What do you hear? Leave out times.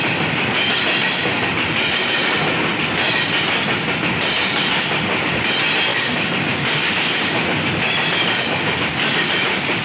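Freight wagons of a coal train passing close by at about 60 km/h: a loud, steady rumble of steel wheels on rail with an evenly repeating clickety-clack over the rail joints.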